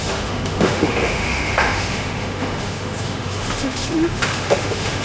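Barber-shop room ambience: faint background voices with scattered small clicks and knocks, and a brief high squeak about one and a half seconds in.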